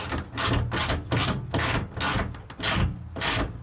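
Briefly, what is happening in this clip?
Ratchet wrench clicking in short back-and-forth strokes as bolts are run into slightly rusty, stiff threads. A few clicks come first.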